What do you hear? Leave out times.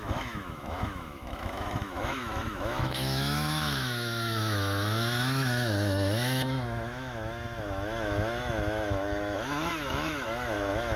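Chainsaw cutting through a fallen tree trunk, the engine pitch rising and falling as it revs and bogs into the cut.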